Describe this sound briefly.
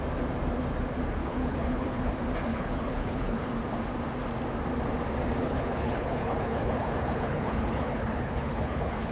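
A ChME3 diesel shunting locomotive's six-cylinder diesel engine runs steadily as it hauls a couple of wagons away, slowly growing fainter.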